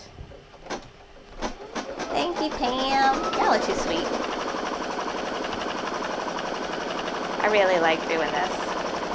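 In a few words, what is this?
embroidery machine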